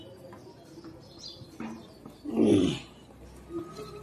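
A German Shepherd puppy makes one short, low vocal sound that falls in pitch, about two and a half seconds in.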